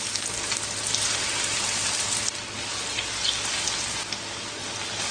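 Breadcrumb-coated chicken skewers shallow-frying in hot oil in a pan: a steady sizzle with fine crackles, dropping a little about halfway through.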